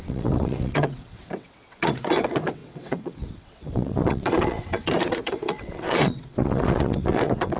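Irregular metallic clunks, knocks and rattling from a tractor's steel hitch linkage, over a low rumble.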